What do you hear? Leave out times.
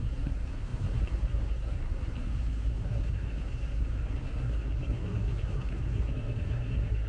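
Truck engines idling steadily in a row of parked trucks.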